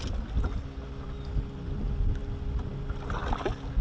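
Wind buffeting the microphone with a low rumble, and a steady low hum from a bow-mounted electric trolling motor running from about half a second in until near the end. A couple of sharp clicks right at the start.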